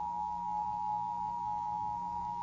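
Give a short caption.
Emergency Alert System SAME header.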